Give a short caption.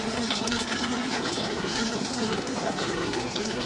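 Water steadily trickling and splashing in a tabletop model's fountain, the fake 'blood' streaming from a plaster bat's mouth into the cave below, over a steady low hum.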